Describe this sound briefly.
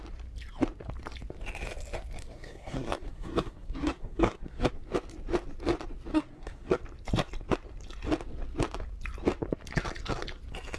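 Close-miked crunching and chewing of hard frozen ice, a rapid run of sharp crunches bitten and ground between the teeth.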